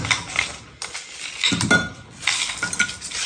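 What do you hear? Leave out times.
Metal spoon scooping from a bowl, clinking and scraping against its sides several times.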